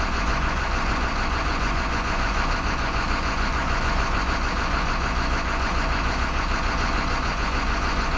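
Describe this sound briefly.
An engine running steadily at an even speed, a constant low hum with a busy mechanical drone above it.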